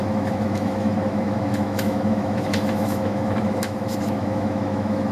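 Steady low machine hum, like an appliance running in a small room, with a few soft paper rustles and clicks in the middle as the pages of an instruction manual are handled.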